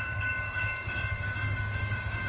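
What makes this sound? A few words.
crossing bell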